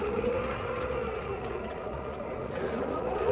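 Vertically sliding chalkboard panels running in their tracks, a steady rumbling whir, with a short rising squeal near the end.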